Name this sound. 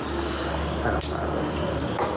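cutlery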